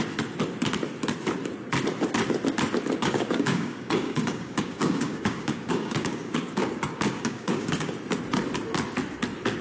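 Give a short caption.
Several basketballs bounced on pavement as a percussion piece, their bounces locking into a fast, dense rhythm.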